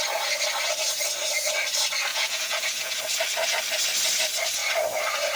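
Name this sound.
air blow gun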